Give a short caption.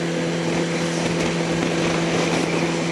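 Motorcycle engine running at road speed over steady wind and road noise.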